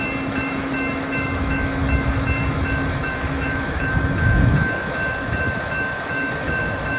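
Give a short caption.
Railroad grade-crossing bell ringing steadily with the crossing gates down, over the diesel engine of a Brandt road-rail truck running on the track.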